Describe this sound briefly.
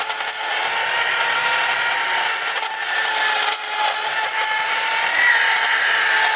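Angle grinder spinning a Tercoo rotating bristle disc against a boat hull to strip gelcoat: a steady high-pitched whine whose loudness dips and recovers as the disc bites.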